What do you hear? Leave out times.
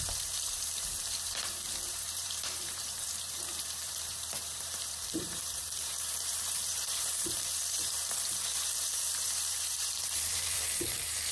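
Diced red onions sizzling in hot oil in a nonstick wok, steadily hissing, while a silicone spatula stirs them with occasional light scrapes and taps against the pan.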